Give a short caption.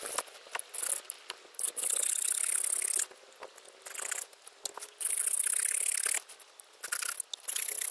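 Scattered light clicks and knocks.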